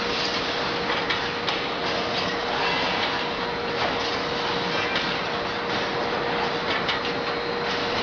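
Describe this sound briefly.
Wire mesh welding machine running: repeated clanking of its welding and feed strokes over a steady hum.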